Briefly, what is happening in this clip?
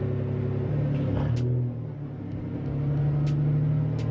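First-generation Toyota Tacoma's engine running steadily.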